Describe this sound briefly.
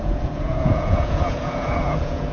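Steady low motor hum under a rough, rumbling noise.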